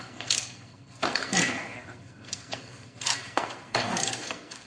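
Ratchet wrench clicking in short, uneven runs as a 17 mm socket works loose the tight lower mounting bolt of a Honda Grom's rear shock.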